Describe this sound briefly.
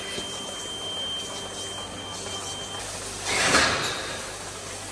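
Dairy milking parlour equipment running: a steady hiss and hum from the vacuum milking system.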